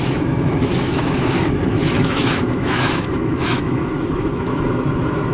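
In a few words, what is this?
spatula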